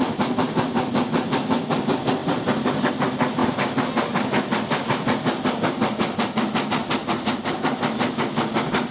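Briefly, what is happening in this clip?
Steam train heard from an open carriage window: the locomotive's exhaust chuffing in a rapid, even beat, mixed with wheel-on-rail noise and wind rush.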